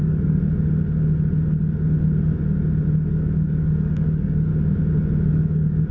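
Steady low drone of a Sirius TL-3000's Rotax 912 engine and propeller in cruise, heard inside the cockpit.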